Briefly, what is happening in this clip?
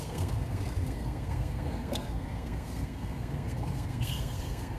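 Road noise heard inside a moving car as it drives over a bridge.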